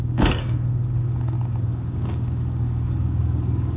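Car engine idling with a steady low hum, and a single loud slam about half a second in as the car's tailgate is shut. A fainter click follows about two seconds in.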